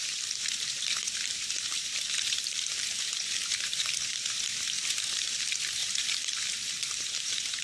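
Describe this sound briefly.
Steady rain falling into a puddle: an even, dense patter of many small drops, mostly high-pitched, with little low sound beneath.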